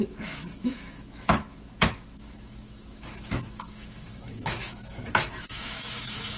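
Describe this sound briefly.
Jarred tomato sauce being added to a hot pan of pasta: a few scattered knocks and clinks against the pan.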